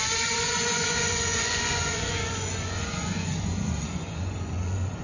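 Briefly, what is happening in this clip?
Quadcopter drone's electric motors and propellers whining as it comes in low and lands.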